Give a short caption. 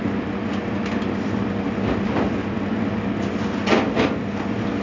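Steady mechanical hum of a kitchen appliance or fan.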